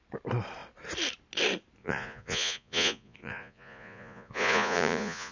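A person with a cold in a sneezing fit: a quick run of short, sharp bursts, then one longer, loud sneeze near the end.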